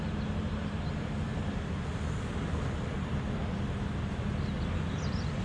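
Diesel engine of a Manitou MRT2145 rotating telehandler running steadily while its telescopic boom is worked, under a steady rush of outdoor noise.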